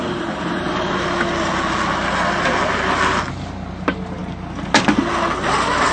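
Lobster boat's engine running with the hydraulic trap hauler pulling in the trap line, a steady hum and whine. A few sharp knocks come a little past the middle.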